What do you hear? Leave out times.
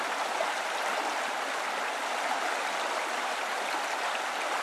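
Steady, unbroken rush of flowing stream water.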